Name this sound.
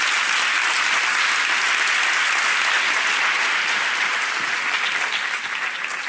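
applause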